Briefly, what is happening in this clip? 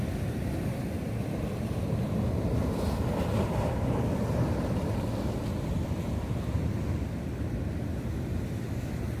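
Sea surf breaking and washing against a rocky breakwater, a continuous rushing that rises and falls slightly, with wind buffeting the microphone.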